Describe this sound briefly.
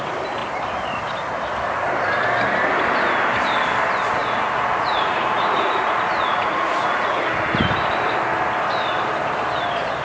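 Wetland ambience: small birds give short, high, down-slurred chirps over and over against a steady hiss.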